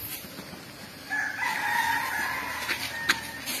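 A single drawn-out, high-pitched animal call lasting about two seconds, starting just over a second in and fading out near the end.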